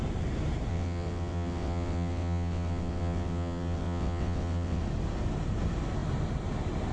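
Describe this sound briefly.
Helicopter in flight, heard from inside the cabin: a loud, steady din of engine and rotor noise.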